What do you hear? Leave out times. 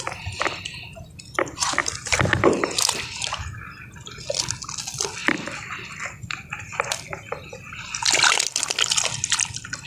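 Shallow lake water splashing, sloshing and dripping in irregular bursts as a mesh fish keep net is handled in the shallows.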